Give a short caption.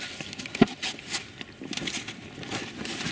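Handling noise: scattered clicks, knocks and rustling as a landed wels catfish is lifted and carried across an inflatable boat.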